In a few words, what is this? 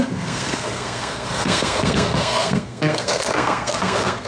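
plastic toy bricks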